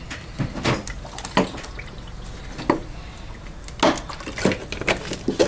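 A person sipping and swallowing water, with scattered small clicks and knocks as the drink is handled; the sharpest knock comes about three and a half seconds in.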